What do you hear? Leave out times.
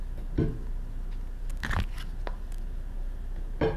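Painting supplies set down one by one on a glass tabletop: a ceramic brush cup and paint tubes knocking and clicking against the glass, about a dozen separate taps at irregular intervals.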